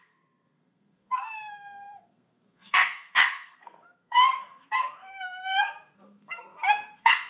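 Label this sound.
cat meow, dog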